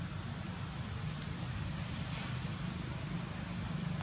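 Steady high-pitched drone of insects, unbroken throughout, over a low steady rumble.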